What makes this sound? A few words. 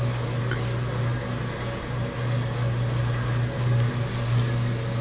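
cat scratching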